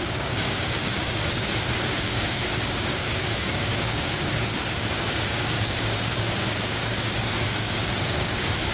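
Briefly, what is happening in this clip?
Double-drop waterfall in good flow, a steady, unbroken roar of falling water.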